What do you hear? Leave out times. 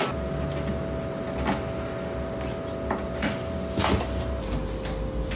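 Scattered light clicks and knocks as a paper backdrop is unhooked from a command strip on a foam-board light box.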